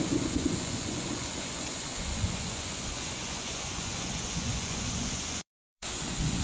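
Muddy rainwater runoff rushing and splashing down a rocky hillside channel in small cascades, a steady rushing of water that breaks off for a moment near the end.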